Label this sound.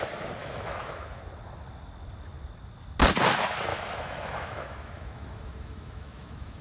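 rifle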